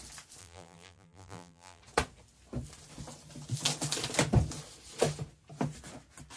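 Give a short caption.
A knife slicing the packing tape along the seams of a large cardboard box, with the cardboard flaps rustling and scraping and scattered knocks as the box is handled.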